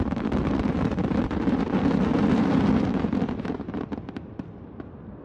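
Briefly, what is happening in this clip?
Aerial fireworks.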